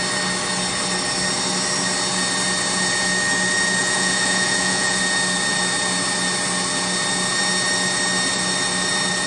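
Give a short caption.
KitchenAid stand mixer motor running steadily under load, driving the Gourmet Pasta Press attachment as it extrudes noodles. It is an even motor hum with a steady high whine.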